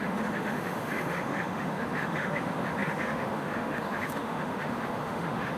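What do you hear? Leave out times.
Ducks quacking: a steady run of short, rapid calls over a constant background hiss.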